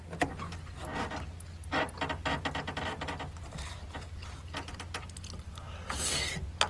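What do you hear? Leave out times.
Eating sounds: a spoon and chopsticks clicking and scraping against a plastic takeout rice bowl, with small mouth and chewing noises, over a steady low hum.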